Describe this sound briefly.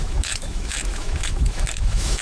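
Lakeshore ambience of water lapping and wind.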